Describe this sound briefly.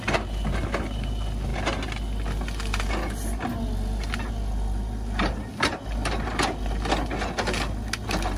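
Tracked JCB excavator's diesel engine running steadily, with irregular knocks, cracks and scrapes as the machine works through mud and the branches of a beaver dam.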